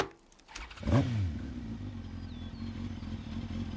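A sharp click, then about a second in a sport motorcycle's engine starts with a short rev that rises and falls, and settles into a steady idle.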